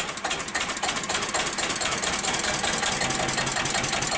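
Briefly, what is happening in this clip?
Listeroid 6/1 single-cylinder diesel engine coming to life after hand-cranking: its fuel injector clicking as the heavy flywheels turn.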